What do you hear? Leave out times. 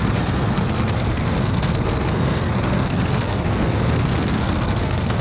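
Steady rush of airflow and the low drone of an Evektor Sportstar light aircraft's four-cylinder Rotax 912 engine in flight, heard from a camera mounted outside under the fuselage. The noise is loud and even throughout, with the weight in the low rumble.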